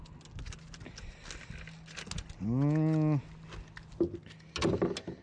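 A speckled trout landed on a boat deck. About two and a half seconds in comes a short, low, steady hum lasting under a second, the loudest sound here, followed by a few sharp knocks and clatters as the fish is handled on the deck.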